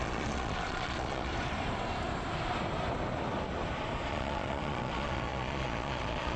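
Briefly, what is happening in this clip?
Jet airliner engines at high thrust, a loud continuous rumble.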